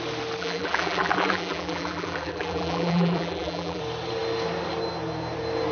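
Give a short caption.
Bissell Helix upright vacuum running steadily with a high motor whine as it is pushed over carpet, sucking up a pile of small clips.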